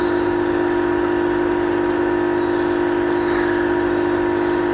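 A steady low hum over a faint hiss, even and unchanging, like a motor or appliance running.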